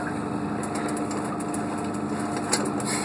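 Fishing reel being cranked as a hooked sturgeon is reeled in, giving faint, irregular clicks and ticks over a low steady hum.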